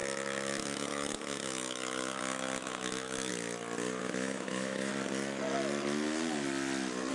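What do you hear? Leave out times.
A single motorcycle engine revved over and over.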